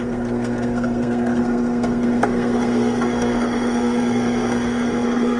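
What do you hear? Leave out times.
A few scattered knocks and handling clatter.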